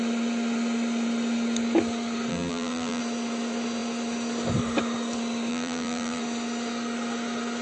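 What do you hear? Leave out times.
Steady electrical hum from a plastic-welding iron being pressed onto an ABS weld bead to heat and flatten it. The hum cuts out briefly a few times, with a few light taps.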